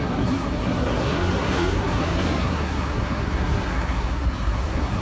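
Steady city road traffic noise, a low rumble of passing cars and buses with no single sound standing out.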